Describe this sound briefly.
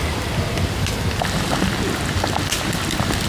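Liquid bubbling in a wok with a pig's head in it over an open wood fire, with scattered sharp pops and crackles from the boiling and the burning wood.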